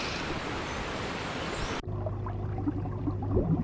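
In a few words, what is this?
frog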